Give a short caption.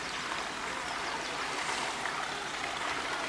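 Steady rushing noise of water and wind as a 75 ft Admiralty motor fishing vessel moves through the harbour.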